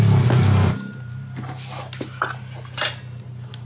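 Metal tools and scooter CVT parts clinking as they are handled, a few sharp clinks with the loudest about two and a half and three seconds in. A loud engine hum fills the first second and cuts off abruptly, leaving a faint steady low hum.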